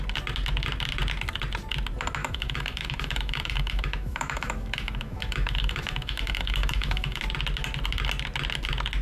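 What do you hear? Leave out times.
Fast, continuous typing on a KBD67 Lite mechanical keyboard fitted with Durock POM T1 (Sunflower) heavy tactile switches, lubed with Krytox 205g2 and without switch film.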